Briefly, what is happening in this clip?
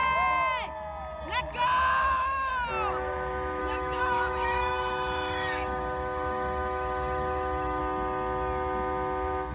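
Arena sound system playing the team's intro.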